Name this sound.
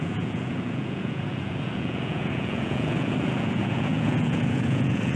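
traffic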